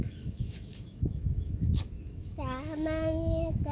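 A few low knocks and one sharp click, then a child's voice holding a long, drawn-out sung note over the last second and a half, stepping once in pitch.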